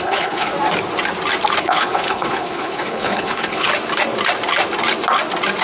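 Wire whisk beating a thin coconut-milk batter in a glass bowl, its wires swishing through the liquid and ticking against the glass in a quick uneven rhythm, with two louder clinks near the end.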